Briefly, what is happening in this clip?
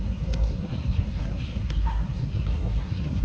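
Chickens clucking in the background with a few small chirps, over a steady low rumble.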